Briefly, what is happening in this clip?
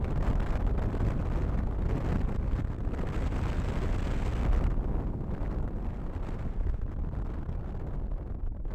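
Heavy wind rush buffeting the camera microphone of a motorcycle riding at speed, with the bike's engine under it.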